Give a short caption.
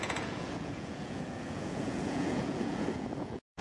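Tatra trams running past on their tracks, steel wheels clattering on the rails, over a steady noise of road traffic.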